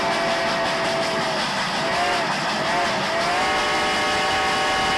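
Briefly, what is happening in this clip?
Steam locomotive whistle of Reading and Northern 425 blowing loudly in long sustained blasts, a chord of several tones.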